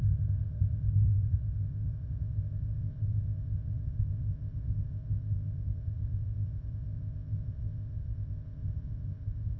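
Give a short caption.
A steady, deep rumbling drone with a slightly wavering level.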